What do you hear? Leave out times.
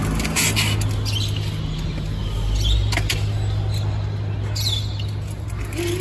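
Street traffic.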